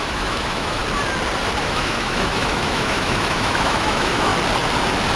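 Water pouring steadily from a mushroom-shaped pool fountain, a continuous curtain of water splashing into the shallow pool.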